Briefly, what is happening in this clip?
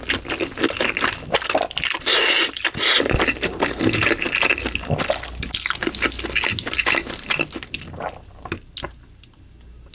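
Close-miked eating of a glazed grilled whole chicken leg: biting, tearing the meat off the bone, and wet, sticky chewing, with dense clicks and smacks throughout.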